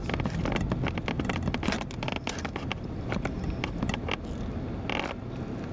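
Car driving slowly, heard from inside: a steady low road rumble with frequent irregular knocks and rattles.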